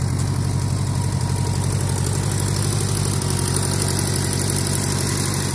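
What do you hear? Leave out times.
1984 Honda Gold Wing GL1200's liquid-cooled flat-four engine idling steadily through its twin mufflers.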